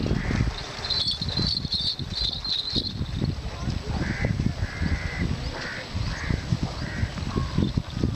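Outdoor wind buffeting the microphone in gusts, with birds calling: a run of quick high chirping notes from about one to three seconds in, then a crow cawing about five times in the second half.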